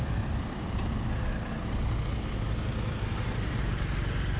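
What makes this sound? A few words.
engine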